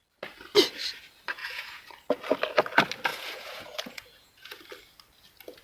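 Irregular clicks, knocks and rustling close to the microphone, starting abruptly just under half a second in.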